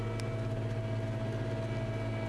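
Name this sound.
sprayer engine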